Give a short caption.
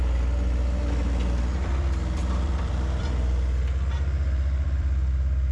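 Bobcat S175 skid-steer loader's diesel engine running close by, its pitch rising and falling as the loader digs and carries dirt.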